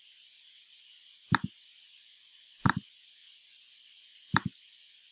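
Computer mouse button clicks: four separate clicks a second or two apart, each a quick double tick of press and release, as blending modes are picked from a menu. A faint steady hiss lies under them.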